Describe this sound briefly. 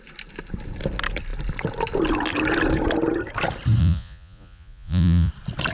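Water sloshing and gurgling around a snorkeller's camera, with many sharp knocks and two louder stretches of bubbling.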